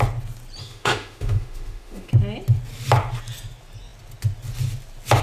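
A chef's knife cutting through a whole peeled onion on a wooden chopping board, with a handful of sharp, irregular knocks as the blade meets the board.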